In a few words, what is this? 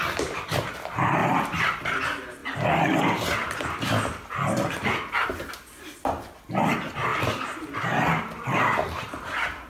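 dog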